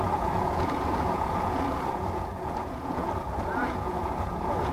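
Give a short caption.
Steady rushing wind and tyre-on-asphalt road noise picked up by a bicycle-mounted action camera while riding.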